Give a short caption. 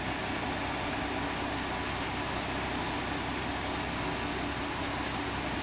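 Diesel engine of a custom-built tracked rice combine harvester running steadily and loudly.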